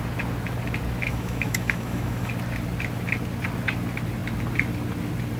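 Cats eating wet cat food: a quick, irregular run of small wet chewing and smacking clicks, several a second.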